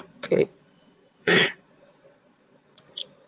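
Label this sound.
throat clearing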